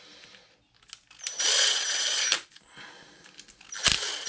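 Cordless power driver whirring twice, about a second each time, driving screws back into a plastic RC truck skid plate; the second run starts with a sharp knock.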